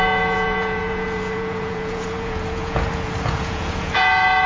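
Bells of the Basilica of Our Lady of Bon-Secours tolling for a funeral. The ring of one stroke dies away slowly, and the next stroke falls about four seconds in, over a steady lower tone.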